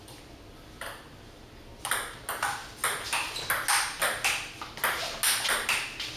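Table tennis rally: the ball clicking off paddles and the table top. A single click about half a second in, then a quick, even exchange from about one and a half seconds in at roughly three clicks a second, ending just before the close.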